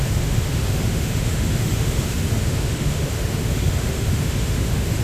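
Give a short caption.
Steady low rumble of riding a motorbike through traffic: wind, engine and road noise with no breaks.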